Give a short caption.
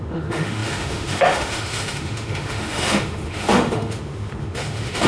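Gotham Steel square glass pot lids with steel rims clinking and clattering against a metal wire lid-organizer rack as they are slotted in, in quick bursts of knocks.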